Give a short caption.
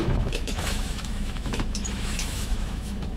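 Scattered light clicks and taps at an uneven pace, over a faint steady low hum.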